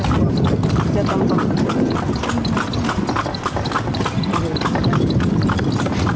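Horse's hooves clip-clopping in a steady rhythm, over a low rumble.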